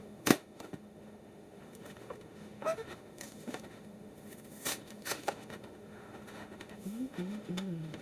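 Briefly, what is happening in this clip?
Cardboard chocolate box being opened by hand: scattered sharp clicks and taps of the flap and lid.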